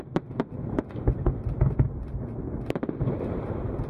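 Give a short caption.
Aerial firework shells bursting in a display: an irregular run of sharp bangs, some in quick succession, over a steady low rumble.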